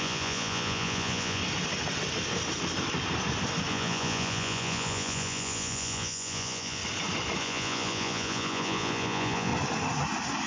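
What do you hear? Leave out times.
Container freight train's wagons rolling past at close range.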